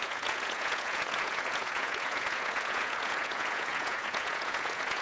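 Audience applauding steadily: a dense, even clatter of many hands clapping.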